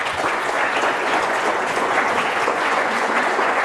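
Conference audience applauding steadily in a lecture hall at the end of a talk.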